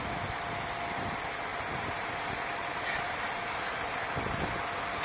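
Small engine of a walk-behind tiller running steadily. A thin steady tone rides over it and cuts off just before the end.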